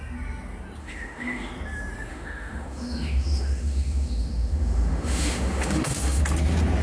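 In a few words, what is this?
background noise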